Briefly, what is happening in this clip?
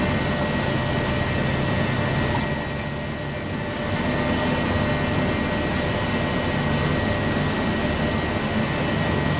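Heavy forklift's diesel engine running steadily, heard from inside the cab, with a steady high whine over it.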